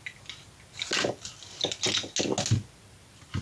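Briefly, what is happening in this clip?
Plastic Rubik's cube pieces clicking and clattering as loose corners and edges are picked off a mat and fitted into a 3x3 cube by hand: irregular runs of quick clicks.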